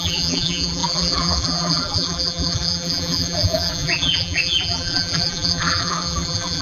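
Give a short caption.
A steady, rapidly pulsing high-pitched insect chorus, with a rooster crowing a few times and small birds giving short chirps.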